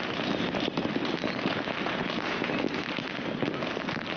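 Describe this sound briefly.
Many fireworks and firecrackers going off at once across a neighbourhood: a continuous crackle of small bangs over a low rumble.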